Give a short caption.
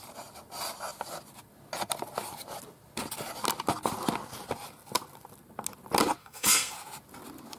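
Handling noise of a handheld camera being picked up and carried.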